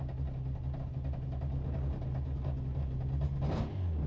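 Renault Clio S1600 rally car's engine running steadily at low revs, heard from inside the cockpit while it waits at the start during the countdown.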